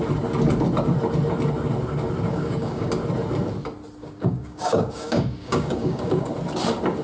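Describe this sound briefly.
A large steel circular saw blade being handled on a saw blade sharpening machine: metal clinks, knocks and scraping as the blade is fitted onto the arbor and turned by hand.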